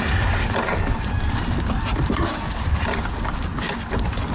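Irregular clicks and light knocks of gloved hands handling heater hoses and a metal worm-gear hose clamp in a car's engine bay, over a faint low rumble.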